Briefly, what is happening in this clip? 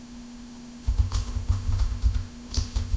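Computer keyboard typing: faint, irregular keystroke clicks in short runs, with a low steady hum underneath.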